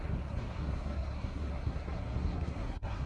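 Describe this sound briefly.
Tour bus running along the park road, heard from inside the cabin: a steady low engine and road rumble.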